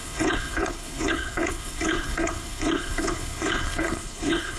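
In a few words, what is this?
clock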